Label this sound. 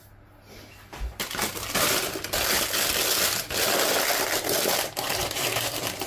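paper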